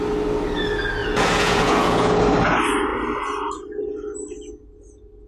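Fingers rubbing through hair and over the scalp during a head massage, a close scratchy rustle that grows loud about a second in and then fades out, leaving near quiet with small clicks. A faint steady hum runs underneath.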